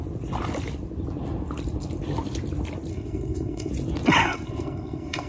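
Water dripping and trickling in small drops, with light scattered clicks, as the fishing line and float are handled above the water. About four seconds in comes one sharp, loud watery plop.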